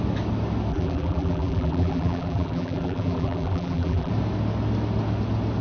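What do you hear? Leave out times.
Isuzu KL-LV280N1 city bus under way, heard from inside the cabin: a steady diesel engine drone with road rumble.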